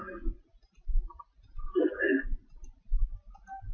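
Computer mouse clicking several times, short sharp clicks a second or two apart picked up by the microphone.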